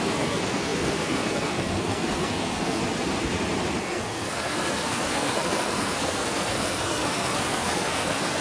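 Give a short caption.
Mountain stream cascading down small waterfalls over rocks: a steady rush of water.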